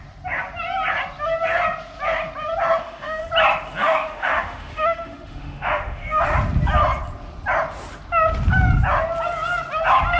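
A pack of beagles baying on a cottontail's scent trail, many short high yelping calls overlapping several times a second, which is the sign that the hounds are running the rabbit. Two low rumbles come through in the middle.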